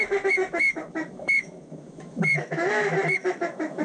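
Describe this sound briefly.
Mallard-style duck quacking.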